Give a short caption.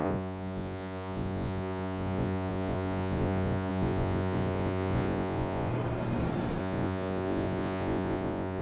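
1972 Otis traction elevator heard from inside the car.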